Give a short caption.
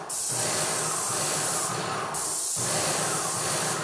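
Airless paint sprayer spraying paint onto a ceiling.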